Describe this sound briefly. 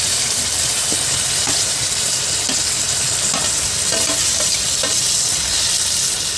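Chicken pieces sizzling in hot masala and oil in a steel kadai, while a steel ladle scrapes and stirs.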